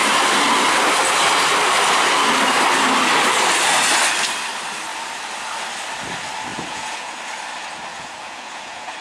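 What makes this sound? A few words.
train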